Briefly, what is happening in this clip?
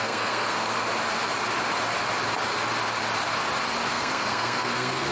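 Steady street background noise, an even hiss.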